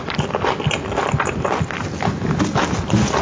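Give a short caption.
Close-miked chewing and crunching of a mouthful of cockle bibimbap with raw vegetables: quick, irregular crunches and wet mouth sounds.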